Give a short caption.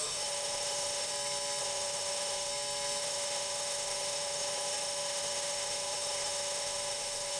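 High-speed electric motor spinning on a test rig, giving a steady high whine over hiss at 30,000 rpm.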